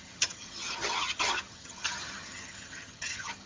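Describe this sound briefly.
Ackee and saltfish being stirred in a frying pan.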